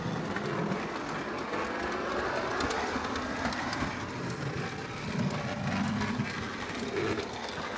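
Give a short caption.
O gauge model train running on three-rail track, heard from a camera riding on the train: a steady, close rumble and rattle of wheels and motor.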